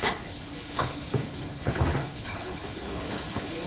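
Chicken pieces sizzling in a hot stainless steel frying pan, a steady hiss, with a few sharp knocks and clatters of utensils against metal, the loudest about two seconds in.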